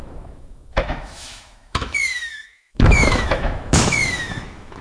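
Aerial fireworks shells bursting one after another, about six booms in quick succession, each fading into a crackle. Several are followed by short whistles falling in pitch.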